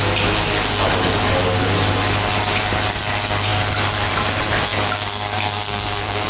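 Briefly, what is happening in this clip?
Water trickling from a miniature nativity-scene fountain into its small pebbled pond, over a steady low hum.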